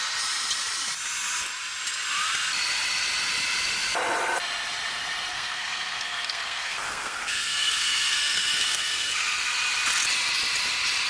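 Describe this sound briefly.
Hissing from a steel furnace pour.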